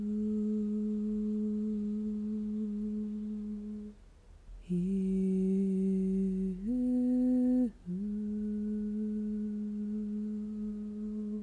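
A voice humming long, steady held notes as light-language toning: one long note, a short break about three and a half seconds in, then a slightly lower note, a brief higher one, and the first note held again until just before the end.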